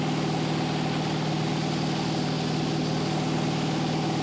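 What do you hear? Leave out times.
Towboat's engine running steadily at a constant speed, under an even rush of churning wake water.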